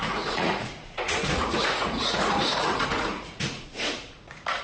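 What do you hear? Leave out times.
Handling noises: several sharp knocks.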